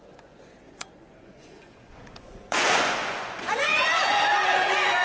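A starter's pistol fires about halfway through, a sudden sharp bang ringing out in the ice rink. Spectators break into cheering and shouting right after it as the short-track race gets under way.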